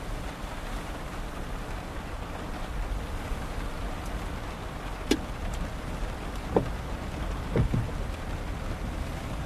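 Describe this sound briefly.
Steady low rumble of a car driving on a rain-wet highway, engine and tyre noise on the wet road heard from inside the car, with a few short sharp taps scattered through.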